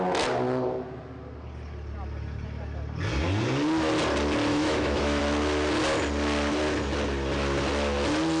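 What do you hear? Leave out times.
Cars pulling away under hard acceleration one after another, each engine climbing in pitch as it revs.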